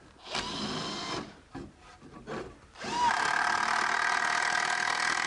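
Power drill driving a screw through a guardrail post bracket into a 2x4 wooden rail. A short spin comes about half a second in, then a longer, louder run starts a little after three seconds, rising quickly in pitch and then holding steady.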